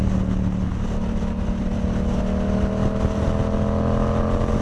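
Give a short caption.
Yamaha R7's parallel-twin engine through a Yoshimura AT2 full exhaust system, ridden under way.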